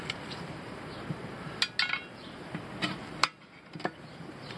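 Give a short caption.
Steel tire iron clinking and scraping against a steel wheel rim as the tire bead is pried by hand: several separate sharp metallic clinks.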